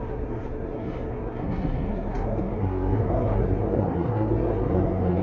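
Engine of a VDL Citea SLFA 180 articulated city bus running, rising in level about one and a half seconds in and staying stronger, as when the bus pulls away under power.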